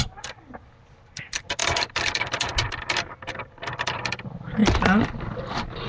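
Plastic pony-bead kandi bracelets clicking and rattling as they are handled close to the microphone, in quick runs of small clicks. About four and a half seconds in there is a brief wavering vocal sound.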